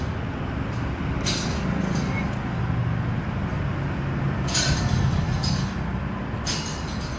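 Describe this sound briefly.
Eating noodle soup with chopsticks.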